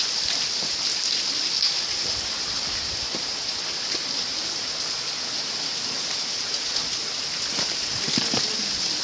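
Forest ambience: a steady, high-pitched insect drone that does not let up, with a couple of light clicks.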